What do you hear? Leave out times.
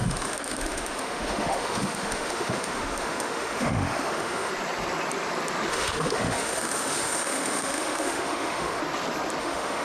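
Shallow creek water running steadily over riffles, with a few light knocks.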